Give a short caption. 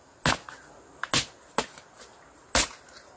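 A hand tool chopping at bamboo and earth.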